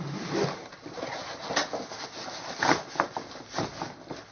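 A canvas backpack being handled and opened: rustling of the fabric and straps, with a few short sharp clicks from its fittings.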